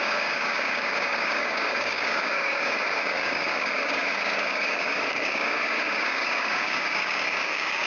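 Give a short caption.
KTM 1050 Adventure's V-twin engine running at road speed, under a steady rush of wind and tyre noise on the low-mounted camera. The engine note rises and falls gently with the throttle.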